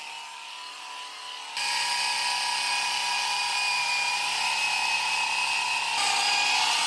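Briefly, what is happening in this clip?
Philips BRE235/00 corded compact epilator running with a steady high motor whine as its rotating tweezer head is moved over the leg, pulling out hairs.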